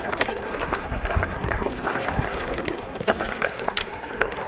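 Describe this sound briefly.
Bicycle rolling over a rough dirt path, the bike and its load rattling and clicking, with a ratcheting freewheel tick and wind rumble on the microphone.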